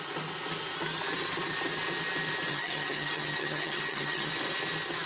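Electric tilt-head stand mixer running steadily, its motor humming with a high whine that rises a little about a second in, then winds down at the end as it is switched off.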